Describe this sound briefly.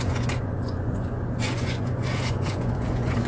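Steady low hum of a parked car's idling engine and air conditioning, with irregular soft clicks and crackles of chewing and handling food.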